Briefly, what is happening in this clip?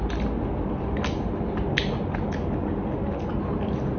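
Close-up chewing of grilled tiger shrimp meat, with scattered short wet mouth clicks over a steady low background noise.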